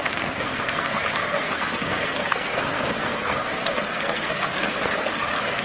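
Small rock cascade in a garden pond: pumped water spilling over stones into the pool below, a steady splashing trickle.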